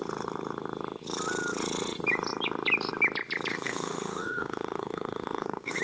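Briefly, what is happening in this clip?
Domestic tabby cat purring steadily.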